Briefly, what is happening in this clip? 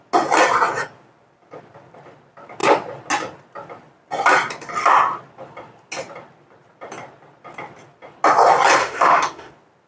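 Perforated metal spoon scraping and knocking against a metal kadhai as a thick semolina dough is stirred and pressed in irregular strokes.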